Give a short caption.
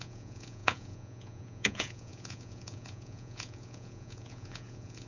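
Crackle removed by a decrackler, heard on its own in inverse mode: faint, sparse crackle with a few sharper clicks.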